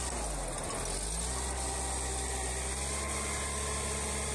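LKT forestry skidder's diesel engine running; its note sags briefly about half a second in and picks back up, then runs steady.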